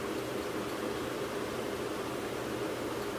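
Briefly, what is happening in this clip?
Steady low hiss of room tone.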